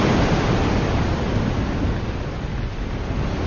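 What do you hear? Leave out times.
Thunderstorm.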